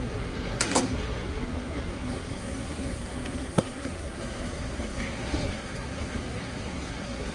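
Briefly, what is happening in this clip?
Steady low mechanical rumble of commercial kitchen machinery.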